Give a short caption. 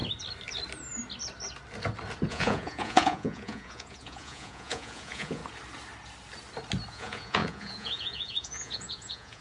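Goat biting and chewing fresh spinach leaves taken from a hand: an irregular run of crisp crunching and tearing sounds. A small bird chirps briefly in the background a few times.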